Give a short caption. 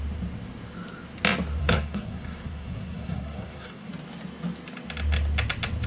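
Small sharp metallic clicks and taps from a toaster oven's sheet-metal body and door spring being worked by hand as the spring is hooked back on: one click, a short cluster.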